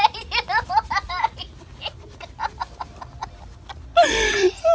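A small boy laughing while being tickled: a quick run of high-pitched giggles, then softer bits of laughter and a loud squeal near the end.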